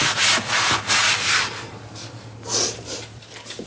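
A sponge rubbing and scrubbing a plastic windowsill in quick strokes, busiest in the first two seconds, then fainter, with one brief scrape about three seconds in.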